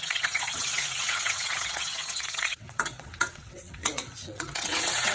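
Hot oil sizzling and spitting in a stainless-steel kadai as ingredients are dropped in for tempering. The sizzle fades about two and a half seconds in, with a few sharp clicks. It swells again near the end as chopped onions, green chillies and curry leaves go into the oil.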